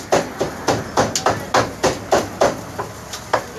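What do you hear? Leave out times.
A large cleaver chopping cooked meat on a thick round wooden block.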